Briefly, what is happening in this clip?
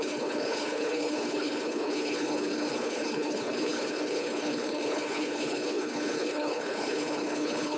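Benchtop drill press motor running steadily while the bit bores into a thin wooden strip.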